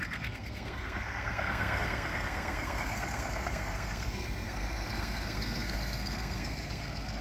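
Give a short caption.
Vintage farm tractors driving past.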